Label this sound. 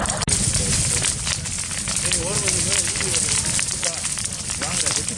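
wildfire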